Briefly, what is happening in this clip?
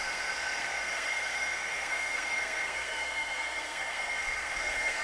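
Handheld craft heat tool (embossing heat gun) running steadily as it blows hot air to dry wet paint on a paper tag. Its fan gives a rushing hiss with a steady high two-note whine on top.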